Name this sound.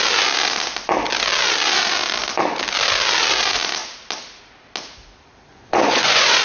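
firework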